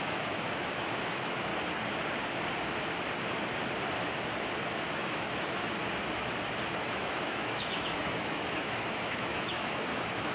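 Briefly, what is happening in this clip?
Steady, even hiss of outdoor background noise, with faint short high chirps scattered through it.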